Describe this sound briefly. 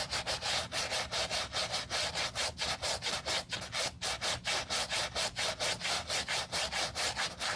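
Stiff-bristled wooden brush scrubbing the foamy rubber cupsole of a white leather sneaker in quick back-and-forth strokes.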